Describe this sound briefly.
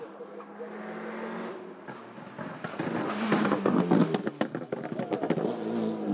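Renault Alpine A110 race car's turbocharged four-cylinder engine accelerating hard. Its revs climb and cut back at each upshift through several gears.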